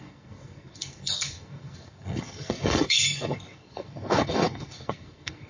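Fischer's lovebirds giving short high squeaky chirps about half a second in and again around two and a half seconds in. Between them come brief splashing and wing-flutter bursts from a lovebird bathing in a water dish, the loudest near two and a half and four seconds in.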